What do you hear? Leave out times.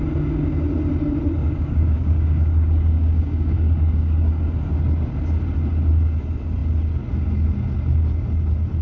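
Tram running along its rails, a steady low rumble heard from inside the car.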